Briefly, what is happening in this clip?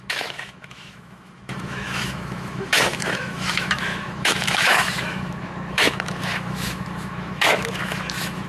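A long-handled digging tool striking hard, gravelly ground over and over: irregular sharp knocks and scrapes over a low steady hum.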